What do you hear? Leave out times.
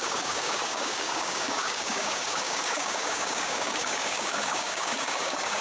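Shallow Coliban River water running over and between rocks: a steady rush of flowing water that grows a little louder.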